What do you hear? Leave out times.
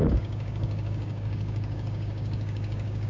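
A boat's engine running steadily with a low drone.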